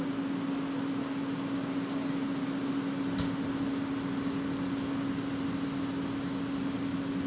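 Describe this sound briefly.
Steady mechanical drone of idling emergency vehicles, holding one constant pitch over a hiss.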